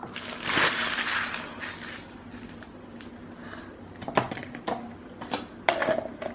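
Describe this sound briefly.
Paper or plastic food packaging being crinkled and crushed by hand.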